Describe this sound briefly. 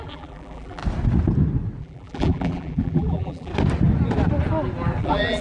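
Irregular thuds of people bouncing and landing on a trampoline, with voices talking between them.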